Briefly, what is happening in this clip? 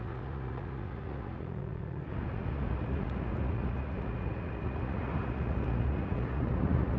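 Motor scooter engine running at an even speed.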